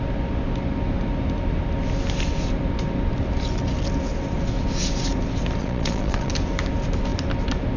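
A paper envelope being torn open and the letter pulled out and unfolded: a run of short, crisp paper rustles and crinkles, busiest in the second half, over a steady background hiss and hum.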